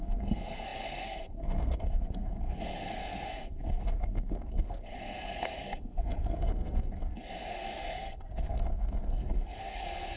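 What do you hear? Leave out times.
Diver breathing on scuba through a regulator in an EXO-26 full-face mask.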